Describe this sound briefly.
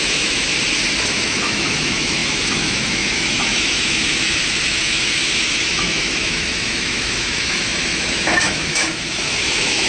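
CNC fiber laser tube cutting machine running, a steady high hiss like a gas jet, typical of the cutting head's assist gas while it cuts.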